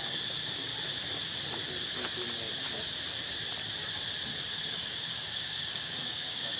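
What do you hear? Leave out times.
Steady high-pitched insect chorus of cicadas or crickets.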